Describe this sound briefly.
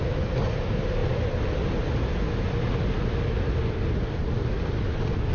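Wind rushing over an action camera's microphone as a mountain bike coasts fast down an asphalt path, with a steady tyre hum that slowly drops in pitch as the bike slows from about 32 to 18 mph.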